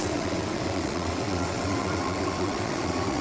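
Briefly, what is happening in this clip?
MTR M-Train subway car running between stations, heard from inside the car: a steady rumble of wheels and running gear with a faint whine that rises slowly in pitch.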